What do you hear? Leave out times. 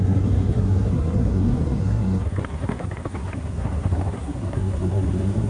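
Small high-wing propeller plane's engine and propeller droning steadily, heard from inside the cabin.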